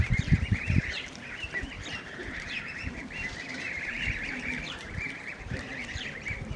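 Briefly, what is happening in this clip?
A flock of young Kars geese peeping and calling without pause, many short high calls overlapping.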